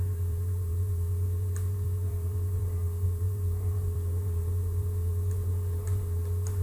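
Steady low electrical hum with a fainter higher tone held above it, and a few faint clicks near the middle and toward the end.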